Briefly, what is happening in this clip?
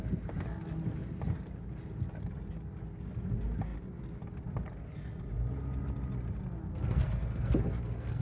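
Four-wheel-drive Jeep driving slowly on a dirt track, heard from inside the cabin: a steady low engine and road rumble with occasional knocks from bumps.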